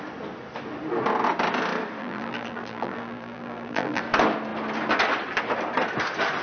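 Caterpillar 340 long-front demolition excavator tearing into a steel-framed brick hall: irregular clanks, cracks and clatters of metal and rubble. From about two seconds in there is a steady hum from the machine underneath.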